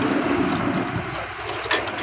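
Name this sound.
dump truck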